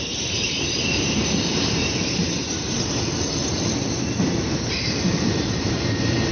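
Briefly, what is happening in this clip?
Freight train of autorack cars rolling past close by, a steady rumble of wheels on rail.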